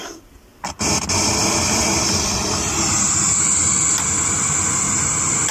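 Pink noise test signal played through a JBL 8330 mkII cinema surround loudspeaker: a steady, even hiss that switches on with a click about half a second in, with a couple of faint ticks later.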